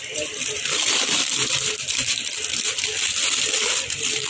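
Plastic packaging crinkling and rustling as it is handled, loudest from about a second in.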